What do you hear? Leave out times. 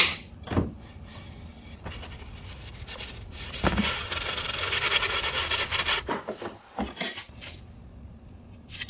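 Light clicks and knocks of hand work, with a short stretch of soft scraping.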